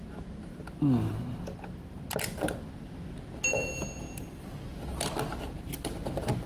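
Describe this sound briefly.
Clicks and knocks of plastic and cable connectors as the amplifier and control panel of a Behringer MPA 40 BT portable speaker is pressed back into its cabinet.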